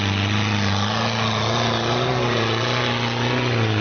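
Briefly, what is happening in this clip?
Off-road 4x4's engine revving hard under load on a steep dirt climb.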